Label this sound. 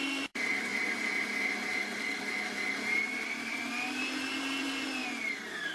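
stand mixer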